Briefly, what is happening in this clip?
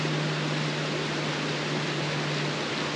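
Steady rushing of a waterfall and its stream in full flow.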